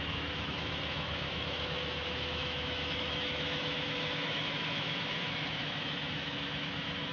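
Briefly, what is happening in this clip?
Morbark towable wood chipper running steadily at speed.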